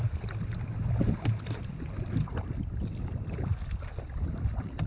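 Sea kayak paddle strokes splashing in choppy water, with wind rumbling on the microphone.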